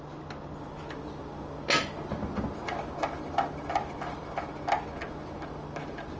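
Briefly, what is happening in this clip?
Small screwdriver turning a terminal screw as the earth wire is fastened into a plastic terminal block.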